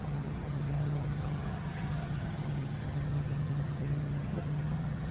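A vehicle engine idling: a steady low hum over a haze of background noise.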